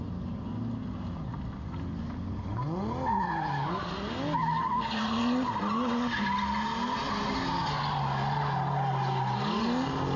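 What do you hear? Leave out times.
Drift cars' engines revving up and down again and again as they slide, over continuous tyre skidding and screeching.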